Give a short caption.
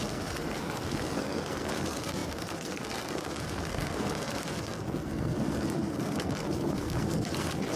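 Heavy rain pelting a car's windscreen and roof, heard from inside the moving car: a dense, steady drumming made of many small hits.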